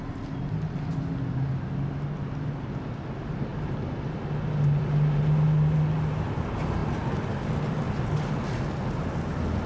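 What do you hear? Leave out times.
Steady low engine rumble under a wash of noise.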